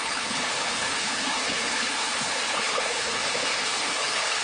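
Handheld electric paddle mixer running steadily, its paddle churning slurry grout in a plastic bucket: a constant motor whine over a loud rushing noise.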